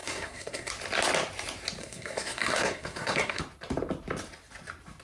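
Paper flour bag being unfolded and opened by hand, crinkling in irregular rustles, loudest about a second in and again near three seconds.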